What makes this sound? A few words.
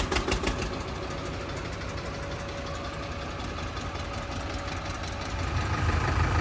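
tractor engine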